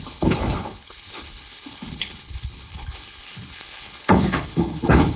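Knocks and clatter from things being handled at an open wood-fire hearth: a short one about half a second in, then two louder ones near the end.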